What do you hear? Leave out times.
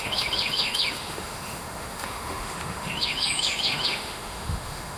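A horse cantering on sand, its hoofbeats faint, soft thuds.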